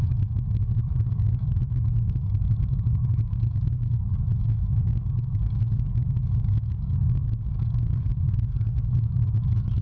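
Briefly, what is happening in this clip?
Steady wind rumble buffeting the microphone of a cyclist's action camera while riding along a paved road, with road and tyre noise underneath.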